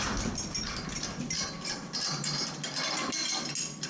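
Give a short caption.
Metal scaffold tubes, couplers and boards clinking and knocking as scaffolding is handled: many irregular sharp clicks and clanks.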